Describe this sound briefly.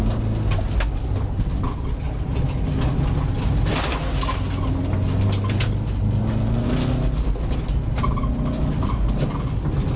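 2004 Subaru Impreza WRX STI's turbocharged 2.5-litre flat-four, heard from inside the cabin, revving up and dropping back again and again as it is driven hard on a dirt rallycross course. Sharp knocks and clicks come throughout.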